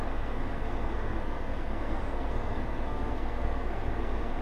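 John Deere 9620R's six-cylinder diesel engine running steadily at about 1100 RPM, held down by eco mode, heard inside the tractor cab.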